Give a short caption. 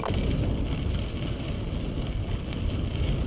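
Bicycle tyres rolling over a crushed-stone trail, a steady low rumble with wind on the microphone, broken by about six short sharp clicks.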